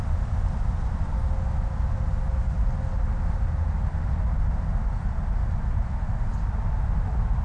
Moorlinse, Berlin Buch - near the pond, ambience
17:19 Moorlinse, Berlin Buch